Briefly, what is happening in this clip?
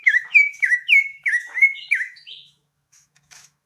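Caged green leafbird (cucak ijo) singing: five phrases of quick, sharp chirping notes with short pauses between them, and a few faint clicks.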